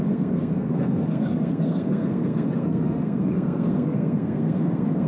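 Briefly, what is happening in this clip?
Steady engine and rushing-air noise inside a jet airliner's cabin during the takeoff roll and initial climb, a loud, even drone.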